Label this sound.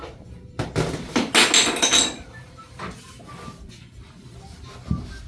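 handling noise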